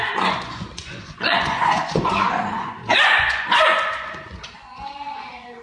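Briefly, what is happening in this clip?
A puppy and an older dog play-fighting.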